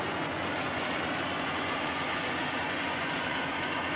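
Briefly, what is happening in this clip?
Yanmar AW82GV crawler combine harvester running while cutting rice: its diesel engine and threshing machinery give a steady drone.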